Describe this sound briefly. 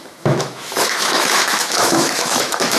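Packaged food being handled and taken out of a pantry cupboard: plastic wrappers rustling and crinkling, with several knocks and clicks as items are moved and set down.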